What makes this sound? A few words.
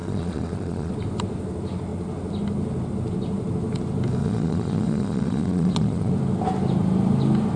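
engine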